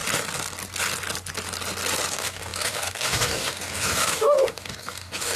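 Thin plastic jewelry packaging crinkling and rustling as it is handled and opened. A short vocal sound comes from a woman about four and a half seconds in.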